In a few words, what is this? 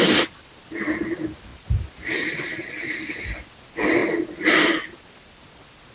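breathing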